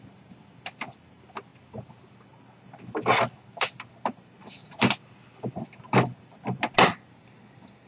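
Handling sounds of fingers working double-sided foam tape and plastic ink-supply tubes against a printer's plastic frame: a few faint ticks, a short rustle about three seconds in, then sharp clicks and taps about once a second, the loudest near the end.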